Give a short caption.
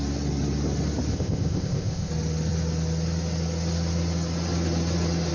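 Cargo truck's diesel engine running steadily, heard from inside the cab.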